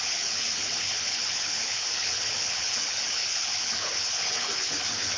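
A steady hiss with no words, and a faint light knock about three and a half seconds in as a steel plate is taken up.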